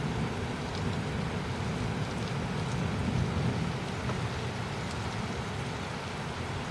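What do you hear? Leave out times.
Steady rain falling.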